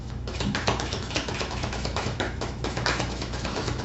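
A deck of oracle message cards being shuffled by hand: a rapid run of soft clicks and rustles as the cards slide and tap against each other, starting about half a second in.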